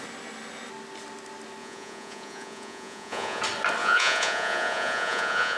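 Pallet conveyor of an automated production line running with a steady hum, then louder mechanical running with several sharp clicks from about three and a half seconds in, as the reworked carrier is sent back into the production cycle.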